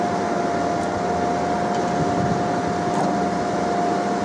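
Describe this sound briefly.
Scania truck-mounted knuckle-boom crane running while lifting a load.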